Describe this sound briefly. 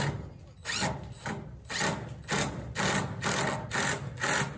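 Cordless drill run in short pulses into the bottom of a redwood raised-bed frame: two separate bursts.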